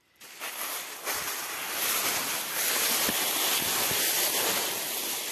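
Wind rushing in a steady hiss, swelling over the first two seconds and easing near the end.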